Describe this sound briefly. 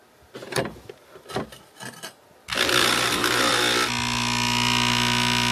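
Capsule espresso machine brewing.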